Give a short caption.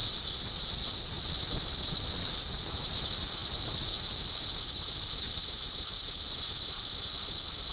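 A dense chorus of Brood X 17-year periodical cicadas singing, a steady high-pitched buzz that holds unbroken.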